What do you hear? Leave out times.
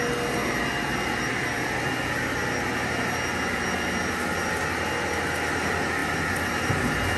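Vacuum cleaner running steadily in slow passes over carpet, its motor hum unchanging.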